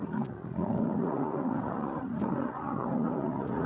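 Lions growling and snarling in overlapping, near-continuous bursts as a male lion fights with lionesses, dipping briefly just before a second in.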